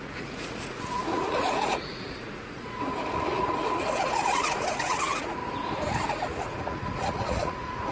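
Electric motor and gear drive of an RC scale crawler whining at a steady pitch as it crawls over lumpy dirt, with irregular rattling and scraping from the chassis and tyres. The whine starts about a second in and drops out briefly before coming back.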